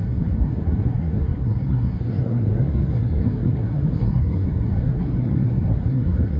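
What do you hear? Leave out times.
Steady cabin noise inside a Boeing 737-900 descending on approach: a loud, even roar of its engines and the airflow, with a faint steady hum over it.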